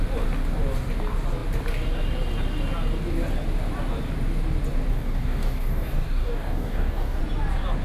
NTU Hospital Station, Taipei City - MRT entrance
in the National Taiwan University Hospital Station, The crowd, Sony PCM D50 + Soundman OKM II
Taipei City, Taiwan, 9 October